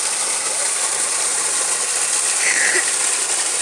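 Irrigation pump water gushing from a bent steel outlet pipe into an earthen channel: a steady hiss of rushing, splashing water.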